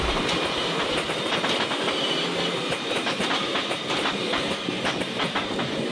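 Mitsubishi Lancer Evolution IX rally car slowing for a right hairpin, heard from inside the cabin: the engine drone falls away about half a second in, followed by a run of irregular sharp clicks and cracks.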